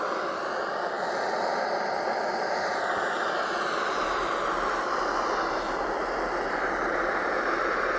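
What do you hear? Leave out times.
Handheld butane cartridge blowtorch burning with a steady hiss, its tone shifting slowly as it runs. The flame is heating a finned cylinder of an air-cooled VW Beetle engine to free the stuck cylinder.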